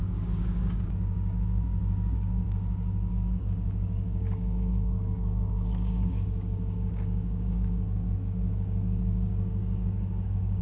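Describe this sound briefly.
LS1 V8 crate engine of a 1956 Chevrolet custom truck idling steadily through ceramic-coated headers and a stainless-steel exhaust, a low, even rumble.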